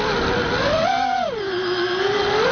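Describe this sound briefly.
Brushless motors and props of a 5-inch FPV racing quadcopter (Emax RS2205 2300kv motors) whining in flight. The pitch keeps rising and falling with the throttle.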